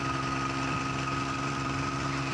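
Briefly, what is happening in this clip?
Longtail boat engine running loud and close.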